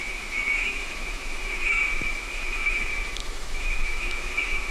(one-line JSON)
{"date": "2022-09-01 21:00:00", "description": "incandescent filament...tungsten filament in a failed 60W light bulb...", "latitude": "37.85", "longitude": "127.75", "altitude": "101", "timezone": "Asia/Seoul"}